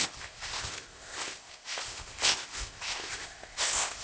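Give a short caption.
Footsteps of a person walking on a dirt forest trail covered in dead leaves, in an uneven pace of crunching steps.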